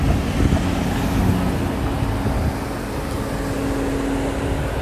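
Street traffic: a car driving past close by, with a steady low hum that fades out near the end and wind rumbling on the microphone.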